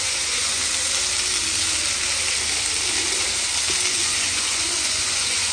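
Chopped vegetables (capsicum, carrot, sweet corn, onion, tomato) sizzling steadily in ghee and oil in a nonstick kadai.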